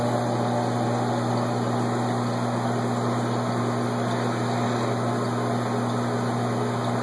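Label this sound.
aquarium equipment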